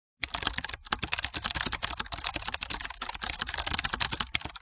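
Computer keyboard typing: a fast, uneven run of key clicks that starts about half a second in.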